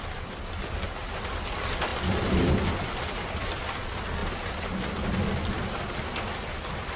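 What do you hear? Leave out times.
Steady rain falling in a thunderstorm.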